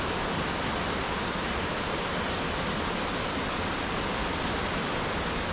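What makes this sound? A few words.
stream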